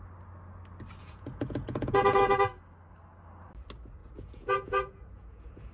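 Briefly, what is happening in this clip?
BMW car horns sounded from the steering-wheel horn pad, several cars in turn, mostly in short toots. Two quick toots open the sequence, single toots follow.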